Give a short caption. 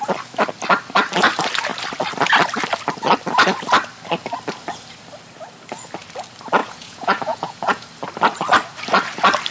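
Ducks quacking.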